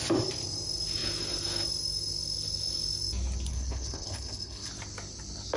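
Thin plastic shopping bag rustling faintly as boxed snacks are lifted out onto a wooden counter. There are two short sharp knocks, one about half a second in and one near the end.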